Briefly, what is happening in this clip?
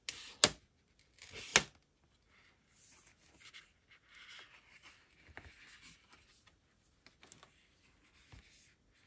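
Paper packaging of an Apple Watch Series 8 box being opened.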